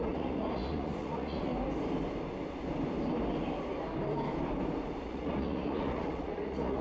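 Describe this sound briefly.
Seoul Metro Line 9 subway train running between stations, heard from inside the car: a steady rumble of wheels on the rails and the traction motors, with a faint high whine on and off.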